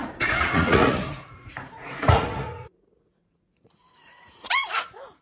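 Cats jumping and scrabbling, with repeated thumps and clatter as they land and knock against things. Near the end, a cat gives a short yowl that rises and falls in pitch.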